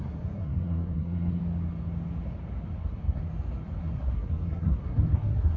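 Low rumble of road traffic passing, with a steady engine hum for the first couple of seconds and a louder swell near the end.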